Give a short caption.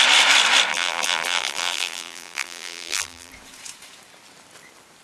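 Forge blower forcing air into a coal fire to bring it up to heat: a loud rush of air over a wavering motor hum, in two long blasts with a brief break between them. A sharp metal click comes just before, and a few clinks and a knock follow.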